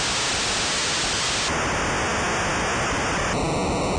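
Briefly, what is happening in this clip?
Loud, steady hiss of white-noise static.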